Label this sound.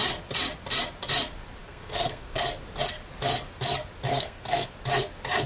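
file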